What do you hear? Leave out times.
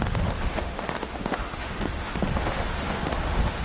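Steady rain pattering on a nylon umbrella canopy overhead, a dense run of small drop ticks, with occasional low rumbles underneath.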